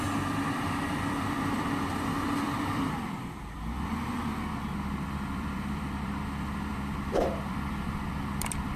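Hyundai wheeled excavator's diesel engine running steadily; about three and a half seconds in its note drops and a deeper rumble takes over. A single sharp knock comes about seven seconds in, and a few short clicks near the end.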